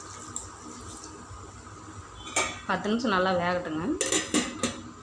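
Water poured from a steel tumbler into a metal cooking pot of greens, a soft steady splashing. About four seconds in come several sharp metallic clanks as a steel plate is set on the pot as a lid.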